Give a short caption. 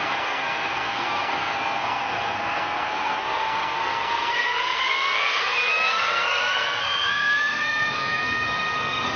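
Vickers VC10's four rear-mounted Rolls-Royce Conway jet engines running with a steady whine.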